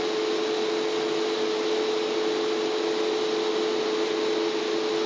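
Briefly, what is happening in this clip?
A steady machine hum with two constant low-middle tones over an even hiss, unchanging throughout.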